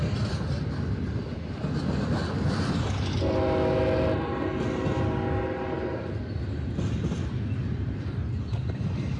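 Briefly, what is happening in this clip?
Double-stack freight well cars rolling past close by: a loud, steady rumble and clatter of steel wheels on rail. Four long, pitched tones rise out of it and fade at intervals.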